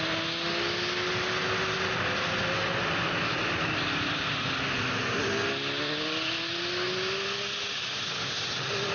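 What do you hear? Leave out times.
Yamaha R6 inline-four engine with a Termignoni full exhaust, heard on board under heavy wind rush, revving up and dropping back again and again as it shifts through the gears.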